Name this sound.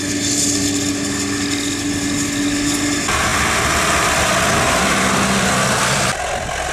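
tractor engine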